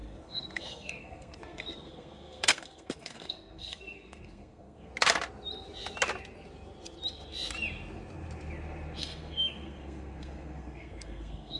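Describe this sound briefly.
A handful of sharp plastic clicks and knocks at irregular intervals from a spring-loaded toy gun firing and balls being knocked off their stands. Birds chirp in the background throughout, with short falling calls.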